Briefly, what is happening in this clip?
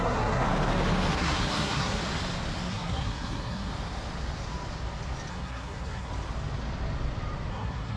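Diesel city buses driving past one after another on a wet road: engines running and tyres hissing on the wet asphalt.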